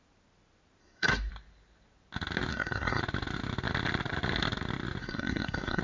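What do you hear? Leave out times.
Aerial fireworks.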